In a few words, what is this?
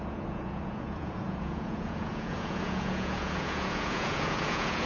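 wind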